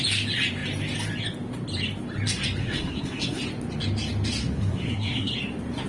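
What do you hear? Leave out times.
Budgerigars chirping and chattering in quick bursts.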